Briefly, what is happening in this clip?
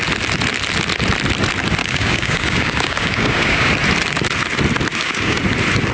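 Steady rain falling on a wet road.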